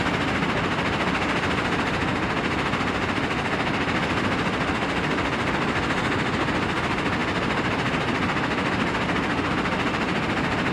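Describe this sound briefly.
Crushed rock pouring off a conveyor into the steel hopper of a Finlay 883+ mobile scalping screener and rattling over its vibrating wire-mesh screen deck: a steady, dense clatter of stones on steel with the machinery running underneath.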